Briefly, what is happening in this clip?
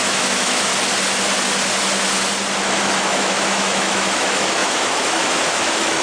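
White water of the Mallnitzbach, a mountain stream, rushing over boulders and down waterfalls.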